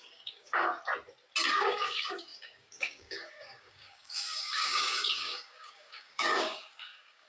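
Kofta balls deep-frying in hot oil in a metal kadai, sizzling in bursts, with a long sizzle about four seconds in, and a metal slotted spoon scraping and clinking against the pan, sharpest about six seconds in.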